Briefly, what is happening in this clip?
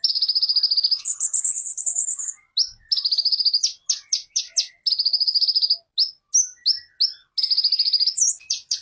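A songbird singing loud, high-pitched phrases, long trills alternating with fast runs of short notes, each phrase breaking off into a brief silence before the next.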